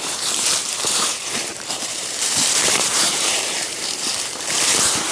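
Dry, frost-killed sweet potato vines and leaves rustling and crackling as they are pulled up and gathered, in several surges.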